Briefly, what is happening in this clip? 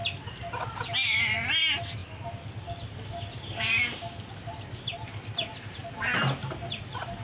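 Animal calls.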